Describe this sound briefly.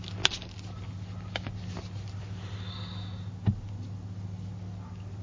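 Hand wire strippers clicking and snipping as they strip the ends of thin red and black wires: several sharp clicks spread out over a steady low hum.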